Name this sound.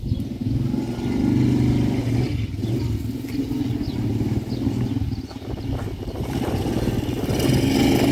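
vehicle engine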